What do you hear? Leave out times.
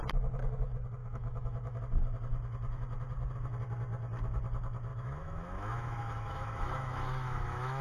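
Snowmobile engine running under way, its pitch rising and falling with the throttle.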